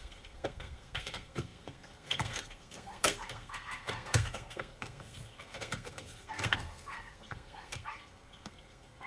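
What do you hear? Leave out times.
Scattered knocks and rattles of sheet metal being handled.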